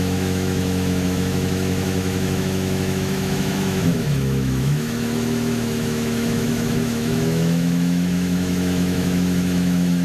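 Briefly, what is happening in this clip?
Honda CBR600RR inline-four engine running steadily a little above idle through a Yoshimura carbon-fibre slip-on exhaust, the bike in gear with its rear wheel spinning freely on a stand.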